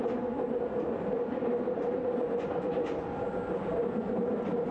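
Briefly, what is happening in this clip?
Tokyu 2000 series electric train running, heard from inside the carriage: a steady rumble and drone with scattered clicks of the wheels over rail joints.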